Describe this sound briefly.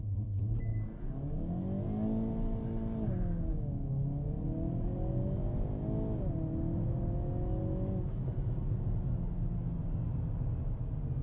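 Hyundai Kona N's 2.0-litre turbocharged four-cylinder heard from inside the car.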